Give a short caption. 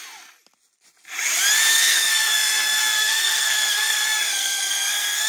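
Stihl MSA 300 battery chainsaw's electric motor whining as the chain cuts through dry wood, run at its top power setting.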